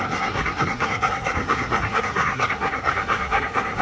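A dog panting in a fast, even rhythm that sounds like a steam locomotive chuffing.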